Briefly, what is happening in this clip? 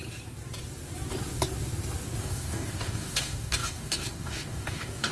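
Metal spatula scraping and clanking against a steel wok as rice with beef and egg is stir-fried, the food sizzling. The clanks come fast and irregularly, over a steady low rumble.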